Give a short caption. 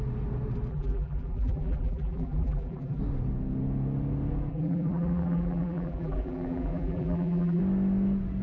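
In-cabin sound of a VW Golf 7.5 GTI TCR's turbocharged 2.0-litre four-cylinder driven hard on track. The engine note falls as the car slows for a corner.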